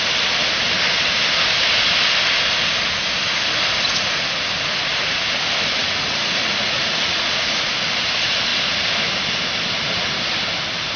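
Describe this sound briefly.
Old Faithful geyser erupting.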